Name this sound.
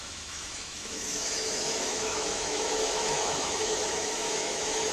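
fan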